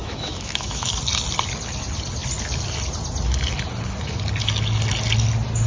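Water poured from a small plastic cup onto potting soil around a fig cutting, loudest near the end. Before it come a few light knocks and rustles of hands working in the pot.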